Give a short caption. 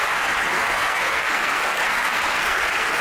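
Concert audience applauding in a hall.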